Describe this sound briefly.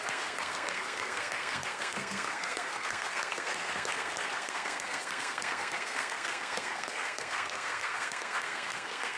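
A large audience giving a long standing ovation.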